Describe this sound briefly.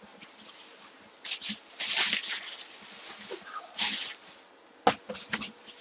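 Cardboard box being handled: a series of short scraping and rustling sounds of cardboard.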